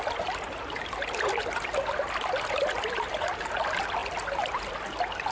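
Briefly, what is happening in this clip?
Thin stream of water falling from a spout into a koi pond, making a steady, light splashing trickle.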